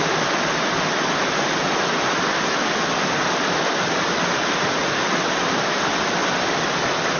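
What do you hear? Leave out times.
Steady rushing of flowing water, like a stream or waterfall, with no breaks.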